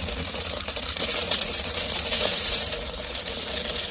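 Water trickling steadily.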